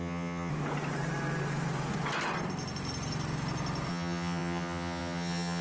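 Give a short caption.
Doosan Solar130W-V wheeled excavator's diesel engine running steadily under hydraulic load, with sand spilling from the bucket into the steel dump bed and the bucket scraping into the sand pile. A few sharp knocks stand out over the steady engine.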